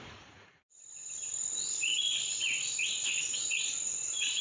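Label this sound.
insect and bird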